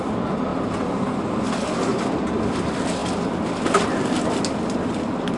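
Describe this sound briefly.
Mercedes-Benz Citaro C2 city bus engine idling, a steady hum.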